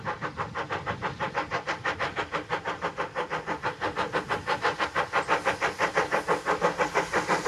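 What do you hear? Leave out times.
GWR 4-4-0 steam locomotive 9017 'Earl of Berkeley' working a train, its exhaust beats in a fast, even rhythm that grows steadily louder as it approaches.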